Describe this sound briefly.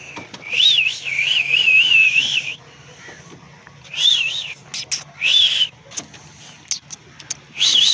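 A dog whining: about six high, wavering whines.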